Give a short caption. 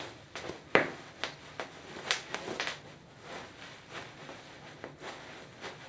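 Bubble wrap trampled under Birkenstock sandals: the plastic crinkles and crackles with each step, and a few bubbles burst in sharp, louder pops.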